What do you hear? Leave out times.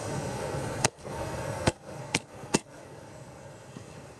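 Steady rush of water spilling over a small stone-dam waterfall into a creek pool.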